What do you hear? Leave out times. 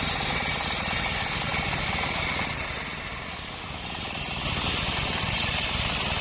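Belt-driven table circular saw ripping sengon (albizia) logs.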